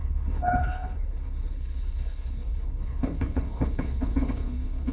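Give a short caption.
Inside a Tobu 8000-series electric motor car.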